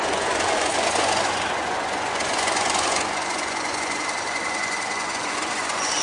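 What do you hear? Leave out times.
Class 37 diesel locomotive 37521, running light with no train, pulling away with its English Electric V12 diesel engine running and a steady high whistle over it. The sound fades slowly as it moves off.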